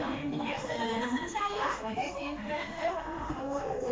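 Chatter of a group of women talking over one another, in a large hall.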